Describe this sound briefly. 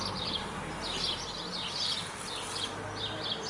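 Small birds chirping continuously in a quick run of short high notes.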